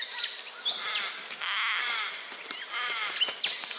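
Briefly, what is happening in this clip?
Crows cawing.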